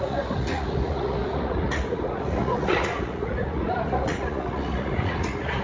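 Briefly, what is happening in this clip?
Factory machinery running with a steady hum, and irregular clicks and knocks from the conveyor line and its handling, with people talking in the background.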